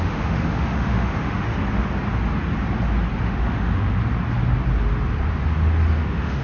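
Steady low rumble of distant road traffic, with a single sharp click right at the start.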